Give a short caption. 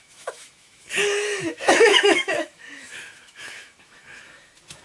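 A person's wordless vocal outbursts.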